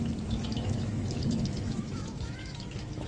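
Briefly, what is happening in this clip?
Batter-coated asparagus deep-frying in hot oil in an enamelled cast-iron pot: a steady, dense crackling sizzle.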